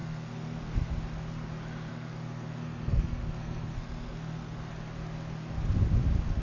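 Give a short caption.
Steady low hum and hiss from a running computer picked up by a desk microphone.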